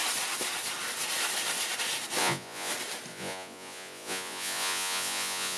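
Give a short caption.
Crumpled, used wiping paper rubbed firmly around a wooden bowl coated in black urushi lacquer. It is a dense run of quick scrubbing, rustling strokes with brief pauses. This is the first wipe-off, taking the excess wet lacquer off the surface.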